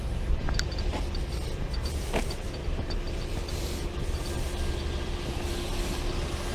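Street ambience heard through a police body-worn camera's microphone as the wearer moves along a residential street: a steady low rumble with a few small handling clicks. A faint steady hum comes in about two seconds in.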